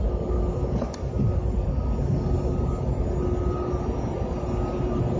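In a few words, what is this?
machinery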